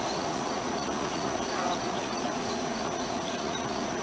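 Steady whir of a greenhouse exhaust fan running close by, with a steady high whine, under a few faint hen clucks.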